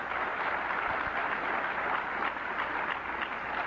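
An audience applauding, a dense, steady clapping.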